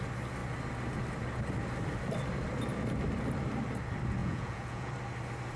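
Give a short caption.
Tow truck's engine idling steadily, with a few light clicks and knocks.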